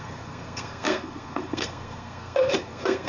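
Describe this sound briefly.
Parts of a Wolfgang Puck immersion blender's chopper attachment clicking and knocking as they are handled and fitted together.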